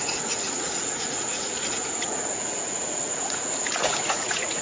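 A hooked trout splashing and thrashing at the river's surface close by, in a cluster of sharp splashes starting about four seconds in. Under it runs a steady high insect trill and the wash of moving water.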